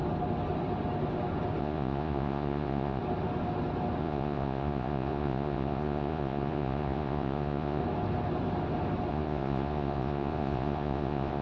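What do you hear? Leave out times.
Inside the cabin of a Scania L94UB Wright Solar single-deck bus travelling at a steady speed: its diesel engine and drivetrain run with a constant high whine over a steady rumble of road and tyre noise.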